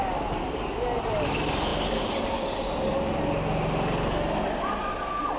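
Go-kart's small engine running through a corner, its tyres squealing in several drawn-out tones on the concrete floor, with a higher squeal near the end.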